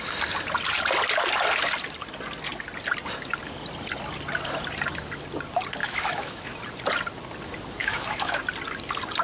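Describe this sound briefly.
Water dribbling and splashing around a small rowing boat as its oars dip and pull.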